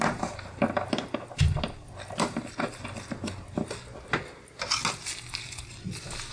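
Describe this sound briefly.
Irregular small clicks, taps and rustles of gloved hands and steel tweezers handling a pocket watch movement in a metal movement holder.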